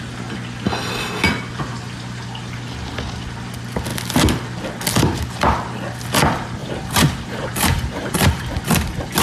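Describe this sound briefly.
Chef's knife chopping slabs of crispy deep-fried pork belly on a plastic cutting board.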